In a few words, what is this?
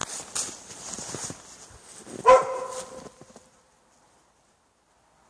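dog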